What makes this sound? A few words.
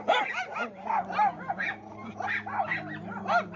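dogs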